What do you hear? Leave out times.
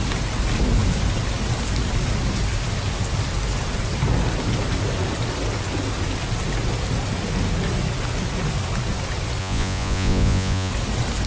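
Steady heavy rain, an even hiss with a constant deep rumble underneath and scattered sharp drop ticks.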